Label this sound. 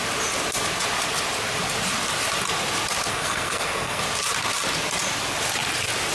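clicks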